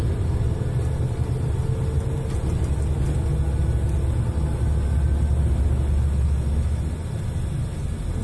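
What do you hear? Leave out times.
Scania L94IB bus's DC09 diesel engine and ZF Ecomat 5HP600 automatic gearbox heard from inside the cabin on the move.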